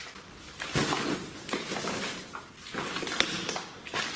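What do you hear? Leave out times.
Footsteps crunching over debris and grit on a concrete floor.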